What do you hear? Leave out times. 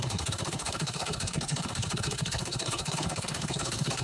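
Antique treadle sewing machine running steadily while embroidering, its needle stitching fast.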